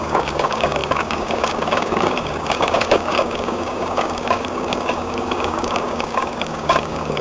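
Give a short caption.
Four-wheel drive crawling up a rocky dirt track, heard from inside the cabin: a steady low engine drone with frequent irregular knocks and rattles as the vehicle jolts over rocks and ruts.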